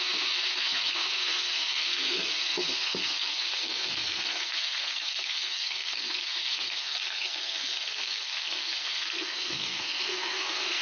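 Cashews, raisins and bay leaves sizzling in hot oil in a metal karahi: a steady hiss with fine crackles.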